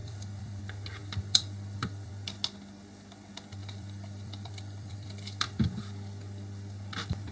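A handful of faint, irregular clicks and light taps of small hand tools, an Allen key and a socket driver, against the plastic and metal of a cordless oscillating multi-tool while a small bolt is undone, over a low steady hum.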